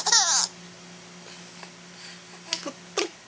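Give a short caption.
Six-month-old baby laughing in several bursts of high, bouncing squeals, with a faint steady hum underneath.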